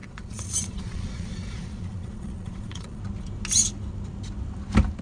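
Hands handling the plastic body and head of a Bittle robot dog: two brief scraping rustles of plastic, then a single sharp click near the end, over a faint steady low hum.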